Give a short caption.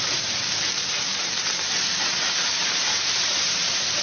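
Smashed beef burger patties sizzling steadily on a hot flat-top griddle.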